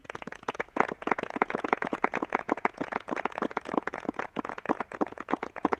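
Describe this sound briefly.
A small audience applauding.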